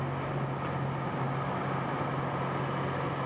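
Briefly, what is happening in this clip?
LORAM LMIX rail grinder train rolling past close by with its grinding units working the rail: a loud, steady grinding rush.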